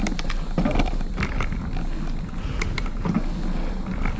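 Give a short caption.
Specialized Stumpjumper Evo mountain bike ridden over a rough trail, heard from a camera clamped to its handlebar: a steady rumble of tyres and frame with wind on the microphone, broken by frequent rattles and knocks from the bike.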